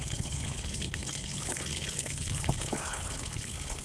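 Wind rushing and buffeting the microphone of a chest-mounted GoPro action camera, a steady low rumble, with a few faint knocks about halfway through.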